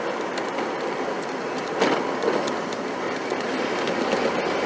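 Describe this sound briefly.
Ford Ranger pickup with a swapped-in 2.5-litre four-cylinder, heard from inside the cab while cruising slowly at light throttle and low revs: a steady engine and road hum.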